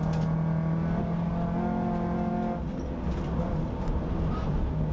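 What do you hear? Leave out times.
Peugeot 206 S16's 2.0-litre sixteen-valve four-cylinder engine heard from inside the cabin at track pace. The engine holds steady revs for stretches, climbs under acceleration, and drops sharply at the gear changes and lifts.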